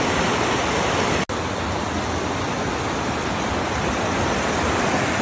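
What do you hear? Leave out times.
Steady rush of flowing water.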